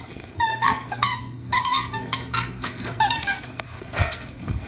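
Plush squeaky toy squeaking over and over as a beagle bites and chews it: quick clusters of short squeaks that slide down in pitch, dying away after about three and a half seconds.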